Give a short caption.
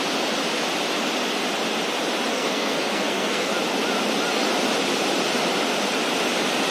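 Ocean surf breaking on a sandy beach: a steady, even rush of waves with no single crash standing out.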